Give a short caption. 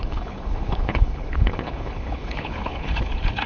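Wind buffeting the microphone as a low rumble, with scattered small clicks and taps.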